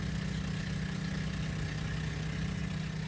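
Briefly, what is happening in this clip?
Engine of a motorized outrigger boat (bangka) running steadily under way.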